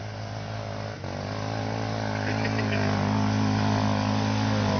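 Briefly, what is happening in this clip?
Off-road motorcycle engine held at high revs.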